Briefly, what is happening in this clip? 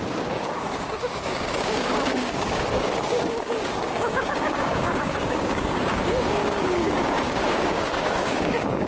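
Steady rushing, scraping noise of a ride down a snow slide run.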